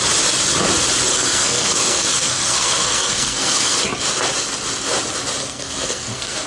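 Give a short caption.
Thin plastic grocery bag crinkling and rustling as it is squeezed and twisted around a packed food mixture to shape it into a log.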